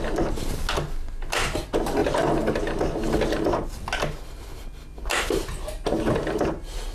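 Computerised sewing machine zigzag-stitching in short stop-start runs while the fabric is turned by hand around a tight curve, its needle mechanism clattering, with two sharper knocks about one and a half seconds in and again past five seconds.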